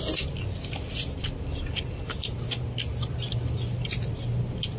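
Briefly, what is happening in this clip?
Eating sounds: chewing and smacking, with many short sharp clicks as crab shell is picked apart by hand.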